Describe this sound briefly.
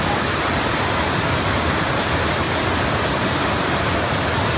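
Wide, tiered waterfall pouring over rock ledges into a pool.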